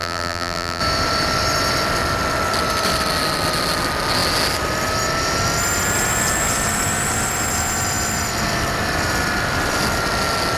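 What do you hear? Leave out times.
Electric motor and propeller of an FPV model aircraft, heard from its onboard camera: a steady whine whose pitch wavers slowly up and down, over rushing airflow noise.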